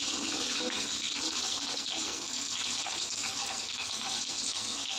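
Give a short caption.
Chicken pieces deep-frying in oil in a metal kadai, a steady sizzling hiss that slowly fades. A few knocks of a steel slotted spoon against the pan come through it.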